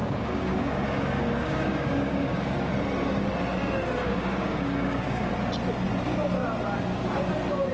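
Diesel engines of heavy vehicles, a wheel loader and large trucks, running as they drive slowly past one after another, with a voice talking over them.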